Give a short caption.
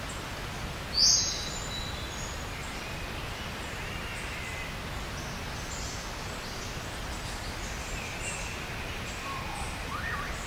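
Forest dawn chorus: various birds calling on and off over a steady background hiss.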